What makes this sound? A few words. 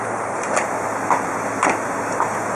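footsteps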